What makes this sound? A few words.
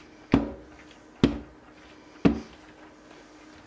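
soap mould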